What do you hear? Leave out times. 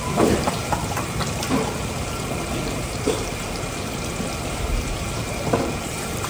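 Water running steadily, with a few short knocks.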